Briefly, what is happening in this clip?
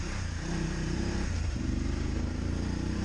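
Adventure motorcycle engine running under load on a loose gravel track, its note changing again and again as the throttle opens and closes, with a steady hiss of wind and road noise over it.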